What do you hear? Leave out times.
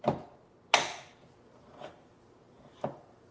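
Handheld manual can opener working on a tin can: a series of sharp metal clicks and clanks, about seven in all.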